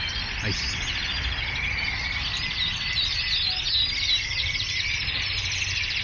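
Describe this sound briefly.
Many caged canaries chirping and singing at once, a continuous high twittering of overlapping quick calls.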